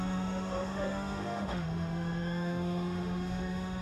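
Toyota GR86 Cup race car's 2.4-litre flat-four engine accelerating, heard from inside the cabin. Its pitch climbs steadily, drops sharply at an upshift on the sequential gearbox about one and a half seconds in, then climbs again.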